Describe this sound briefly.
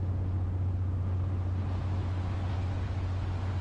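Engine of a 1997 Albin 34 cruiser running steadily under way, a loud, even low drone, with water rushing past the hull and wind on the microphone.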